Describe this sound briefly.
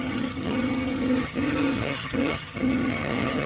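Off-road motorcycle engine revving up and down over and over as the rider accelerates out of corners and backs off into them.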